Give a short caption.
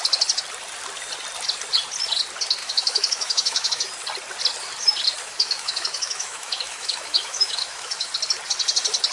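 Eurasian tree sparrow chirping.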